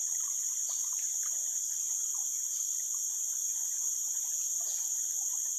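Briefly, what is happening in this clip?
Steady, high-pitched chorus of insects in tropical forest.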